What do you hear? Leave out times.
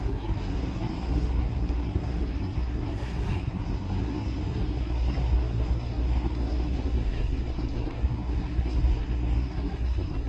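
Steady low outdoor rumble of river-side ambience.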